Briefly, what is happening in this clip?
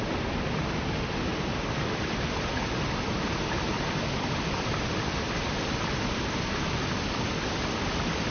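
Small waterfall and rushing mountain stream: a steady, even rush of water.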